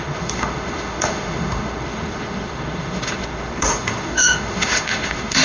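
Pliers working a metal retaining ring out of a resin pump's upper seal housing: faint scraping handling, then a few sharp clicks, the loudest near the end, as the ring comes free and is set down.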